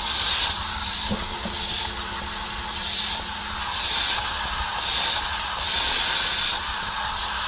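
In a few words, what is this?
sewer jetter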